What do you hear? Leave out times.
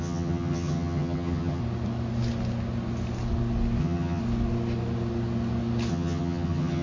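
A steady low hum with a few faint steady tones above it, with scattered light taps and clicks from kittens scampering and pouncing on a tile floor.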